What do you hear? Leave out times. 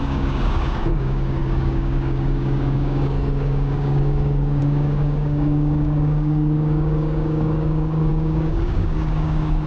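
Nissan R35 GT-R's full-bolt-on twin-turbo 3.8-litre V6 at highway cruise, heard from inside the cabin as a loud, steady engine and exhaust drone. Its pitch shifts several times as the throttle changes.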